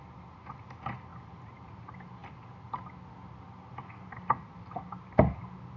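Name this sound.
kayak hull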